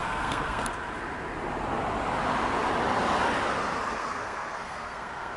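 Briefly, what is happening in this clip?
Road traffic going by: cars pass a few times over a steady outdoor hum, each one swelling and fading.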